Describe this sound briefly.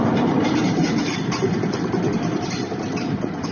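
LMS Jubilee class steam locomotive 'Bahamas' pulling out with its train.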